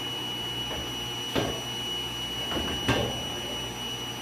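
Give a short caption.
Large heat-transfer film printer running, a steady mechanical hum with a thin high whine, with a few short clicks and knocks as the printed transfer film feeds out over its roller.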